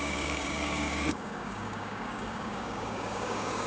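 Steady motor-vehicle hum with no distinct events; the sound changes abruptly about a second in, the low steady drone giving way to a more even, noisy rumble.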